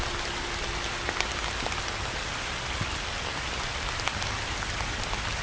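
Steady rain falling, an even hiss with scattered individual drops ticking.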